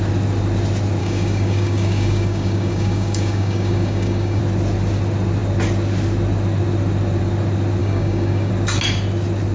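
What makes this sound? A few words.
hum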